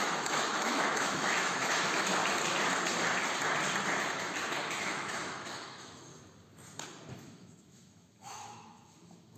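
Spectators applauding after a table tennis rally; the clapping fades out about five seconds in. Then come a few light taps of the celluloid ball near the end.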